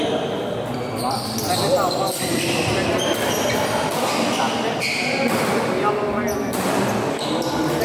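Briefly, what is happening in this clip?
Badminton doubles rally in an echoing sports hall: sharp racket hits on the shuttlecock at irregular intervals, with footwork on the court and the voices of players and onlookers throughout.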